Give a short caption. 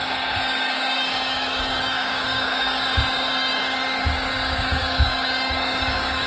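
Milwaukee M18 cordless heat gun running steadily, its fan blowing with a constant hum as it heats a decal to soften the glue.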